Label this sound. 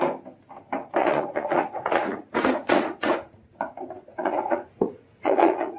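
marbles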